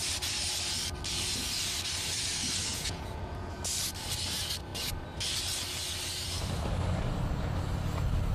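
Handheld air spray gun hissing as paint is sprayed, the hiss stopping for short moments several times. A low rumble comes in near the end.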